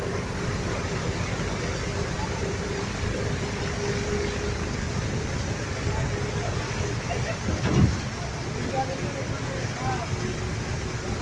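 Steady rain noise with a vehicle engine running beneath it as a low, steady rumble and hum. There is a brief thump about seven and a half seconds in.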